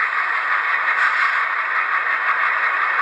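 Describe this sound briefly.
LokSound Select sound decoder in an HO-scale Bowser ALCO C-628 model diesel locomotive, playing its diesel engine sound through the small factory dual speakers. It is a thin, steady, rattly hiss with almost nothing in the low end.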